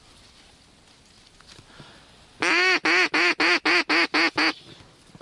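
Mallard duck call blown in a quick run of about nine loud, even quacks lasting about two seconds, starting near the middle. It is a hen-mallard calling sequence used to draw circling ducks in to land.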